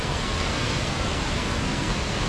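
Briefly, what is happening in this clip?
Rushing whitewater of a mountain river cascading through a rocky gorge, a steady full roar of water.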